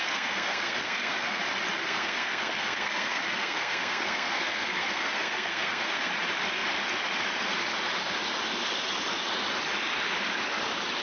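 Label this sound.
stream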